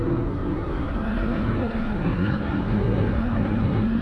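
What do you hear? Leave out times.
Off-road side-by-side's engine running while driving on a trail, its pitch rising and falling as the throttle opens and closes.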